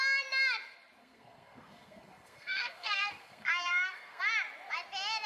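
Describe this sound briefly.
A child speaking into a microphone in short, quick phrases.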